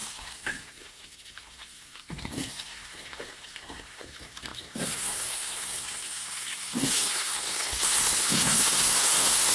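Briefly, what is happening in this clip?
Diced potatoes sizzling in hot oil in a blackened iron wok.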